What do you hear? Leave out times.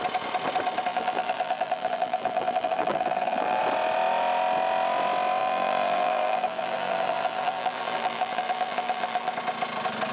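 Vespa PX scooter's single-cylinder two-stroke engine running on the move.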